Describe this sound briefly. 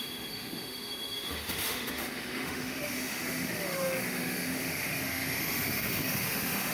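City bus running, with a steady engine hum.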